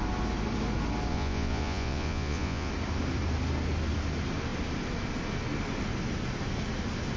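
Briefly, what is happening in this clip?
Steady outdoor city ambience: a low rumble of distant traffic and air movement.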